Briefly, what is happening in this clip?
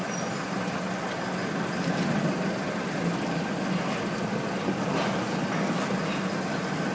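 Off-road jeep driving slowly over a rocky, uneven track, heard from inside the cabin: a steady engine hum with a few scattered knocks.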